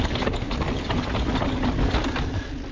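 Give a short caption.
Specialized Enduro full-suspension mountain bike riding down a dry dirt and rock trail: a steady rush of wind on the camera microphone with tyre rumble, and occasional sharp knocks as the wheels strike rocks.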